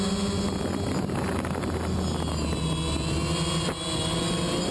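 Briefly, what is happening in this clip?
DJI Phantom quadcopter's motors and propellers whining steadily, heard up close from the GoPro mounted on the drone.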